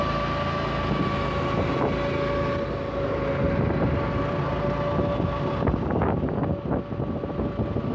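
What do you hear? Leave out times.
Asphalt curbing machine running steadily as it extrudes a continuous asphalt curb: a constant motor drone with a steady whine that wavers slightly in pitch.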